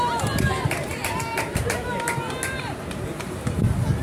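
Voices calling and shouting across an outdoor football pitch, with two short low thumps, one about half a second in and a louder one just before the end.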